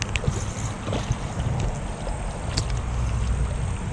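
Wind rumbling on the microphone, steady, with a few faint scattered clicks and taps.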